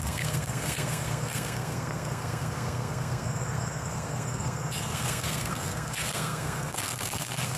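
Footsteps in flip-flops on grass and soil, with a few soft scuffs and rustles scattered through, over a quiet outdoor background.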